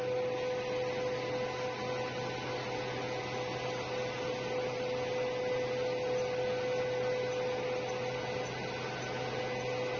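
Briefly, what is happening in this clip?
Four-side planer moulder running and planing wood: a steady high-pitched hum over an even rushing noise.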